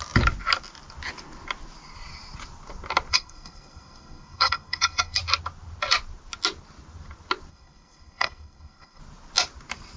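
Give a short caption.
Irregular light clicks, taps and clinks of tools and small bike parts being handled during pivot-bearing work.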